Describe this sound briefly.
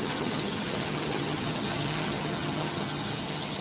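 EP07 electric locomotive and its passenger coaches rolling into a station close by.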